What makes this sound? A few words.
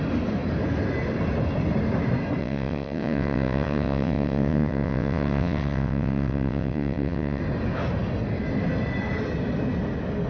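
freight train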